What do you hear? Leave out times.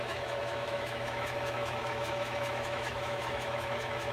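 KitchenAid stand mixer running steadily: an even motor whine and hum.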